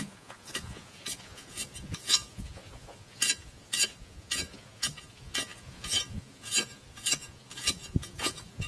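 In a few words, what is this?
blade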